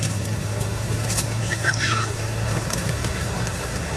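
Vehicle engine running steadily with a low, even hum, with scattered light knocks and rattles over it.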